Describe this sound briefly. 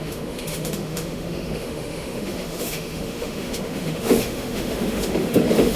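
Singapore MRT train running.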